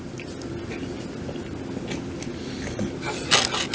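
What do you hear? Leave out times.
Paper food wrapper rustling and crinkling in short, scattered bursts as a beef burrito is unwrapped and bitten, over a steady low hum.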